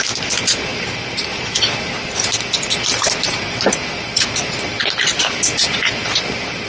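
A thump, then a quick, irregular run of small clicks and taps as small parts of a 3D printer's print head are handled and fitted by hand. The clicking stops about a second before the end.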